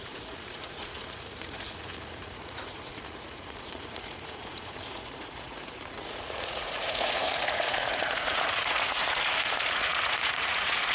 Chemin des Sablons, La Rochelle, France - Tagine cooking in the garden
Tagine cooking in the garden
ORTF DPA 4022 + Rycotte + Mix 2000 AETA + edirol R4Pro
Nouvelle-Aquitaine, France métropolitaine, France, 17 April, ~13:00